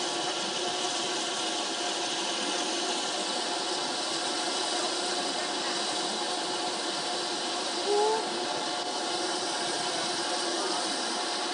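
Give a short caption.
Steady hiss and hum from a steam locomotive standing in steam, with faint voices in the background.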